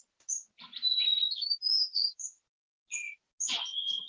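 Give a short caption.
Birds chirping and whistling.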